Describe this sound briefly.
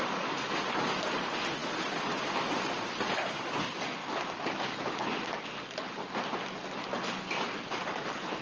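Hailstones pelting the building and the pavement.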